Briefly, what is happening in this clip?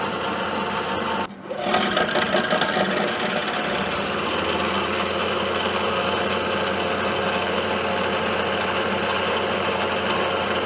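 Milling machine spindle running steadily while it cuts into a metal hub, drilling the hole for a dowel-pin key.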